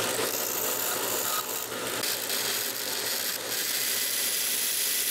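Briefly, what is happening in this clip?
Belt grinder running, with a steady motor hum under the rasping of a steel knife blade pressed against the abrasive belt as its profile and tang are ground.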